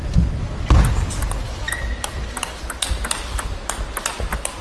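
Table tennis rally: the celluloid ball's sharp clicks off rubber bats and the table, one hard click about a second in, then quicker, lighter clicks two or three a second.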